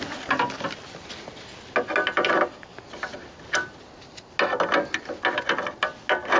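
Tie-down strap being cinched over a fuel can in its holder, its ratchet buckle clicking as it is tightened: a few clicks and rattles about one and a half seconds in, one sharp click, then an uneven run of clicks in the second half.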